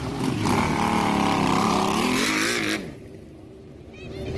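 Motorcycle engines being revved over and over, the pitch climbing and falling. About three seconds in the sound cuts off abruptly and the rest is much quieter.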